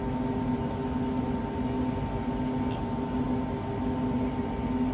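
Steady mechanical hum with a few steady tones mixed into a constant noise, the background drone of running equipment or ventilation.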